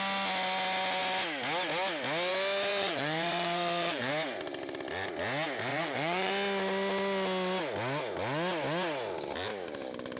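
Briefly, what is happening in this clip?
Two-stroke chainsaw, freshly sharpened with a new method, running at high revs and cutting wood. Its pitch keeps sagging and climbing as the chain loads up in the cut and frees again.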